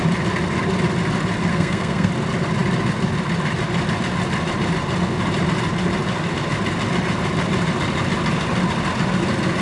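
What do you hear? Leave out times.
Kubota DC105X combine harvester running close by, its diesel engine and machinery giving a loud, steady, even drone.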